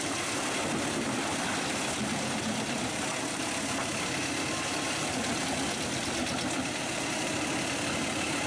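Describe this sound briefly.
A machine's engine running steadily for the whole stretch, loud and even, with a faint steady whine above the noise.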